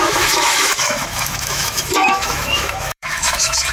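Live small field crabs tipped from another vessel into an aluminium pan, with a rush of noise for about a second and then a few sharp clinks and scratches of shells and legs on the metal.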